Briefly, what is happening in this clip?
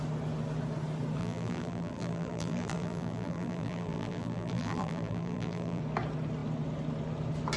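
Squid simmering in vinegar sauce in a wok, bubbling steadily over a low hum.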